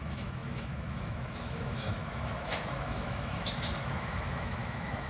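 Inside a Duewag GT8N articulated tram on the move: a steady low rumble of the tram running, with a few short clicks and rattles.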